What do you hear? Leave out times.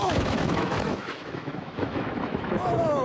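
A close thunderclap.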